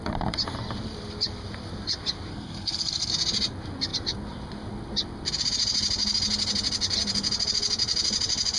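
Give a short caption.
House wren giving its alarm call: three bursts of rapid, buzzy chatter.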